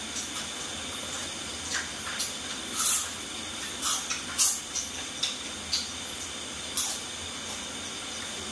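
Grasshoppers deep-frying in hot oil: a steady sizzle with sharp pops and crackles every second or so, the loudest about four seconds in.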